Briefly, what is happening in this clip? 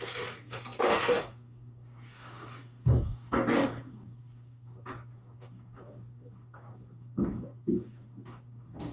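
Indistinct, scattered talk from people around a large room.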